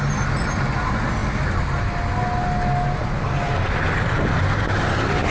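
Steady city street noise, a low rumble of traffic, with a faint held tone about two seconds in and a few small knocks near the end.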